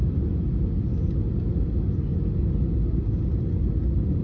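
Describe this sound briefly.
Cabin noise inside an Airbus A320 on final approach: a steady low rumble of airflow and engines, with a faint steady hum above it.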